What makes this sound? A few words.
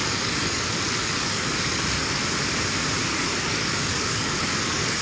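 rain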